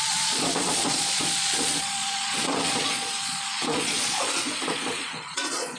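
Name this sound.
frying food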